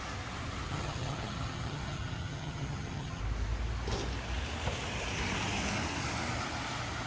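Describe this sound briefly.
Car traffic on a rain-wet street: tyres hissing on the wet road over a low engine rumble.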